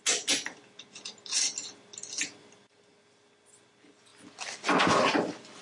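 Small metal clinks and rattles as the panhard bar is turned and fitted onto its mounting bolt by hand, then a louder knock about five seconds in.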